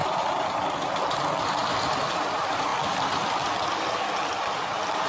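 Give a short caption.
Model electric train rolling along the layout's track: a steady rushing rumble of wheels on rails and motor, with a few faint clicks.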